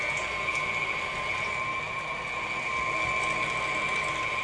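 Stand mixer's motor running at medium speed, driving a meat-grinder attachment as it grinds chunks of chuck roast; a steady high whine with no change in pitch.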